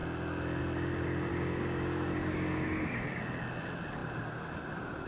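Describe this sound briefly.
Motorcycle engine running steadily under way, with a constant rush of wind and road noise.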